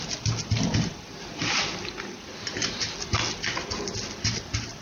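Fingers pressing and patting buttery crushed-biscuit crumbs into a parchment-lined cake tin: faint, irregular soft pats and rustles of the baking paper.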